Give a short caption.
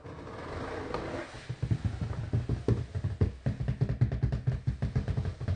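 Fingers tapping and scratching on a cardboard box close to the microphone, in quick runs of rough, low taps.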